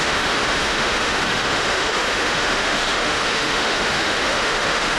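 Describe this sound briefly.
Steady outdoor hiss, with faint, high bird chirps now and then.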